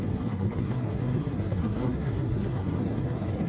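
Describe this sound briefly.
Steady rumble of a motorcycle riding along a highway: engine and road noise mixed with wind buffeting the microphone, at an even level throughout.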